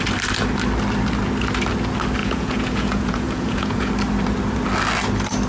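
A small zip coin pouch being handled and zipped closed: soft rustling and light clicks, a short zipping hiss shortly before the end and one sharp click just after it.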